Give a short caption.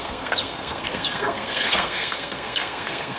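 Leafy undergrowth rustling, with many sharp snaps as stems are broken off and wild greens are picked by hand. Behind it runs a steady high-pitched insect buzz.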